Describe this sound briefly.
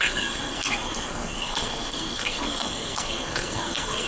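Close-up eating sounds of a person chewing and working rice and curry by hand: a run of irregular, faint, sharp mouth clicks and smacks. Behind them is a steady faint high-pitched hum.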